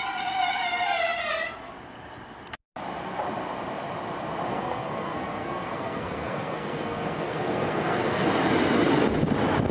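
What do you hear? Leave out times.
Diesel multiple-unit trains running through the station, with engine rumble and wheel noise on the rails.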